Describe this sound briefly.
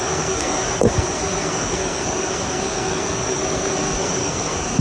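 Steady rushing machinery noise with a constant high-pitched whine, typical of running air-handling equipment. Over it come a few small clicks and knocks from handling the wiring.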